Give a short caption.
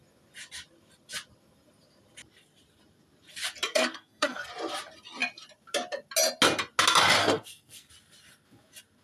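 Metal kitchen utensils and pots clattering and clinking in short separate knocks as they are picked up and set down.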